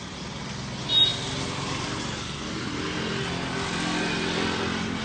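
A motor vehicle passes on the road, its engine hum growing louder over a few seconds and peaking near the end. A short high-pitched chirp comes about a second in.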